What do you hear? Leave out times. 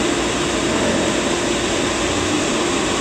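Steady running noise inside a moving MUNI Metro light-rail car: the rumble of the car rolling along the track, with a faint steady whine.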